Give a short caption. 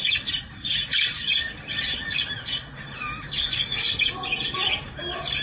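Budgerigar chattering: runs of rapid chirps and squawks with brief pauses between them.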